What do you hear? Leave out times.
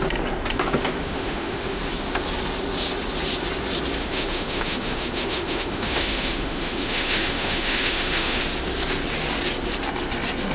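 Hands scrubbing and rubbing through wet, shampoo-lathered curly hair.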